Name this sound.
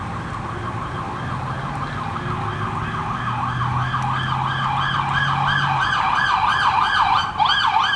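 siren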